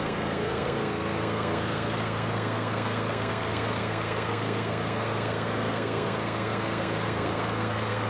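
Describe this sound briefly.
Multi-purpose chopper-shredder running steadily while leafy branches fed into its hopper are chopped up, a loud, even machine noise over a low hum. The hum strengthens and eases several times.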